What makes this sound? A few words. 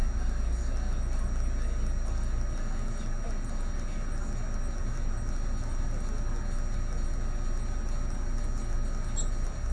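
vehicle engine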